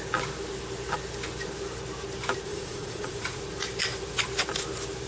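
Light, scattered clicks and taps from handling a small glass bottle of head cement and its brush applicator, the loudest cluster about three and a half seconds in, over a faint steady hum.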